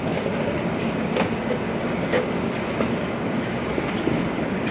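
Steady cabin noise of an Airbus A380-800 rolling on the ground after landing, heard from a window seat over the wing. It is broken by two sharp knocks about one and a half and two and a half seconds in, the second the louder, then a few faint ticks.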